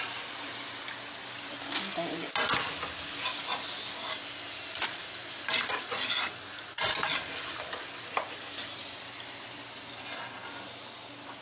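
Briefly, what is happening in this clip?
Potato slices deep-frying in a pan of oil, sizzling steadily, while a metal slotted spoon stirs and lifts them, giving several sharp clinks and scrapes.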